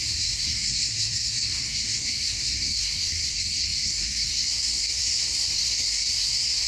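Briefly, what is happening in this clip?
Steady, dense high-pitched chorus of insects buzzing without a break.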